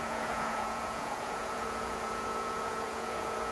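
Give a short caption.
Steady running noise heard inside a Meitetsu express train car: an even rumble with a few steady humming tones, the train holding a constant speed.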